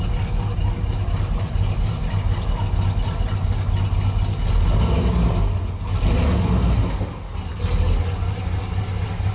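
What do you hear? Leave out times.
A 1968 Dodge Charger's V8 running steadily, still warming from a cold start, heard in a concrete garage.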